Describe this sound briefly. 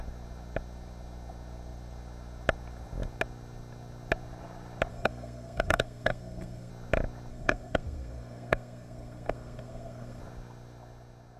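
Steady electrical hum of the camera's own recording noise, broken by many irregular sharp clicks and knocks of water and paddle against the camera and kayak while paddling in choppy sea.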